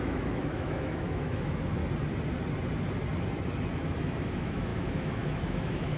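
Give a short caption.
WashWorld car-wash blower dryers running, a loud steady rush of air heard from inside the car.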